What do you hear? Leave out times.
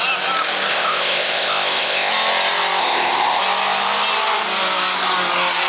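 Several mini stock race cars' four-cylinder engines running hard as they lap a dirt oval. The engine pitch rises and falls repeatedly as the cars come off and into the turns.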